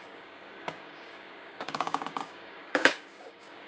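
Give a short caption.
Irregular clicks and knocks of a metal fork against a plastic food tub while noodles are mixed, some in quick clusters, over a steady low hum.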